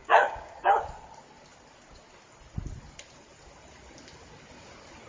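Two short barks about half a second apart near the start, over a steady hiss of thunderstorm rain, with a brief low thump about two and a half seconds in.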